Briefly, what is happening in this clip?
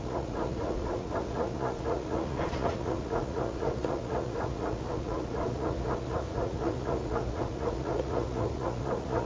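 Montgomery Ward Signature 2000 top-load washer filling: water spraying down the agitator into the tub over a steady hum with a fast, even pulsing.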